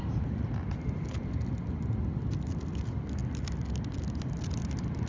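Steady low rumble of a Shinkansen bullet train's cabin in motion, with scattered clicks and scrapes as a packaged ekiben sushi box is handled and opened on the tray table.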